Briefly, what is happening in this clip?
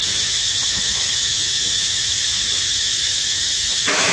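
Steady high-pitched insect drone of a tropical forest, like a cicada chorus.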